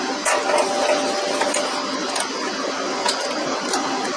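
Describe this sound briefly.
Socket ratchet clicking in scattered short runs as loose bolts on a zero-turn mower's steering linkage are tightened, over a steady hum.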